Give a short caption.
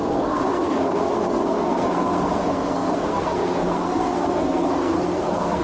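Steady low background rumble with a faint constant hum, like distant engine noise; no call from the red deer hind.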